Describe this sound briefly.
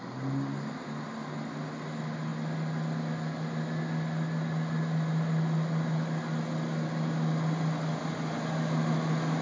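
Class 170 Turbostar diesel multiple unit pulling away from the platform.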